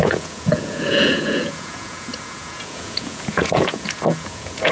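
A person drinking juice from a glass jar: swallowing sounds in the first two seconds, then a run of lip smacks and mouth clicks as he tastes it.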